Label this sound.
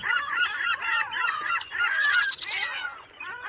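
bird flock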